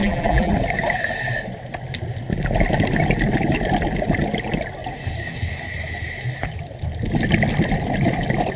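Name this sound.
water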